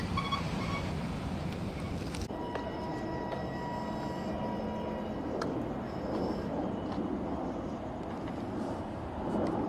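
Lowrider car engines running, a steady rumble, with an abrupt change in the sound about two seconds in.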